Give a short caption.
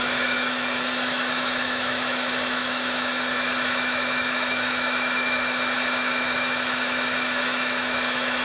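Milwaukee heat gun switched on.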